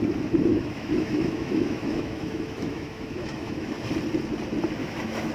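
Water splashing and sloshing against the wooden hull of an outrigger fishing boat as a tuna is tied alongside, over the steady running of the boat's engine.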